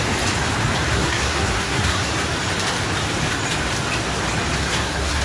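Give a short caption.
Hailstones pelting down on concrete paving in a dense, steady patter of small impacts.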